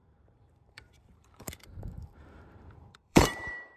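A few light metallic clicks of handling on a Type 81 light machine gun, then a single loud 7.62x39 rifle shot a little over three seconds in, with a thin ring hanging on after it.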